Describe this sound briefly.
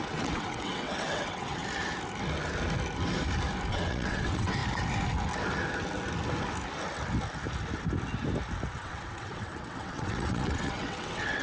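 Road bike being ridden uphill: a steady rolling noise of tyres over rough, cracked asphalt, with a few sharp clicks scattered through it.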